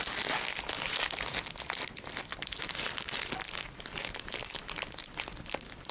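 Crinkly plastic snack packet crackling irregularly as a small chihuahua noses and paws at it, loudest just after the start.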